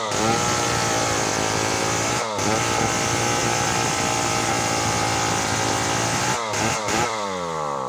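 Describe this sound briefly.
Stihl chainsaw engine revving and dropping back to a lower, quieter speed.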